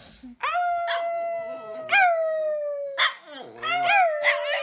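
French bulldog howling in long drawn-out notes: one long howl of over two seconds with a brief upward lift partway, then a shorter, wavering howl near the end.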